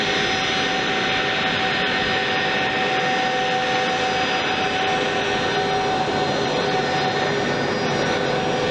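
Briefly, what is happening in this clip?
Four Aviadvigatel PS-90A turbofans of an Ilyushin Il-96-300PUM at taxi power: a steady jet whine with several held tones over a rushing noise.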